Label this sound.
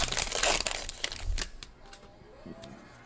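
card pack wrapper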